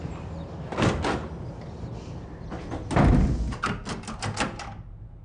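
A door knocked twice, then slammed shut hard a little over two and a half seconds in, followed by a quick run of clicks from its latch or lock.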